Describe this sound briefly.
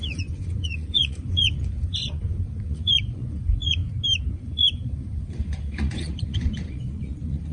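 Easter egger chicks peeping.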